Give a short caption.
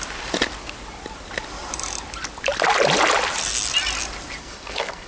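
Hooked cutbow trout thrashing at the water's surface, splashing in several bursts.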